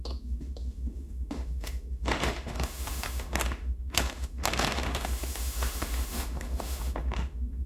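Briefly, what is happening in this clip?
Plastic wrapping of an ABU Little Paws adult diaper package crinkling as it is handled.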